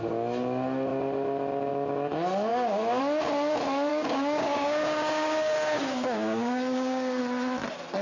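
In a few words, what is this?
race car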